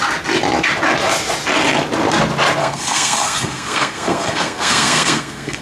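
Rustling and crinkling of a large diamond painting canvas and its plastic protective film as it is flipped over and handled, with a few sharp crackles and a longer swell of rustling near the end.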